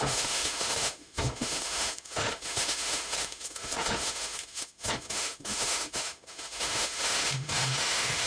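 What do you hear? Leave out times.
Thin plastic bag crinkling and rustling as it is handled, in long stretches broken by short pauses.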